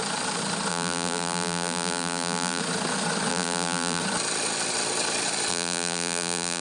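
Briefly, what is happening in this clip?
Wilesco D14 model steam engine running steadily, a continuous hiss of steam mixed with the noise of the running mechanism. The sound shifts abruptly a few times.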